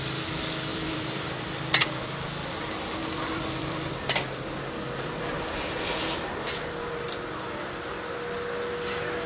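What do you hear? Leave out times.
Belt-driven circular sawmill running.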